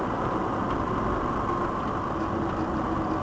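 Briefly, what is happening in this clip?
Steady cabin noise of a 2004 Subaru Forester X driving along a sealed back road, picked up by a dashcam: a loud, even rumble of tyres and the flat-four engine.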